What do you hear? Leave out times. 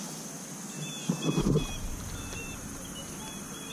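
Outdoor lakeside ambience: a steady high-pitched hum with scattered short bird chirps.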